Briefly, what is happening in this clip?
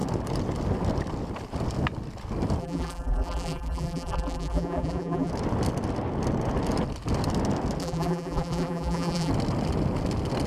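Mountain bike riding fast down a dirt trail: wind rushing over the camera microphone mixed with tyre noise on dirt and many small rattles and knocks from the bike over bumps.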